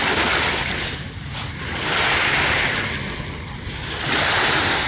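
Small waves washing in on a shallow sandy shore, a steady wash that swells up twice.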